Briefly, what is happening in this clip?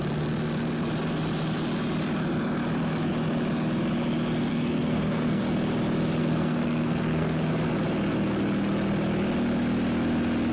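A 1946 Stinson 108's Franklin six-cylinder air-cooled engine and propeller running at high power for takeoff, heard from inside the cabin as a loud, steady drone.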